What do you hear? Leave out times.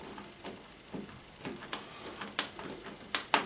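Scattered small clicks and taps of wires and crimp connectors being handled and fitted into a screw terminal block.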